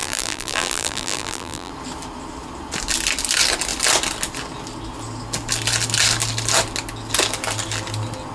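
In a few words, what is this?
card pack wrapper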